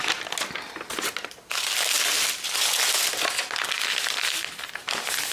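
A folded printed paper sheet being opened out and flattened by hand, crinkling and rustling; a few light crackles at first, then a loud, continuous crinkling for about three seconds before it eases off.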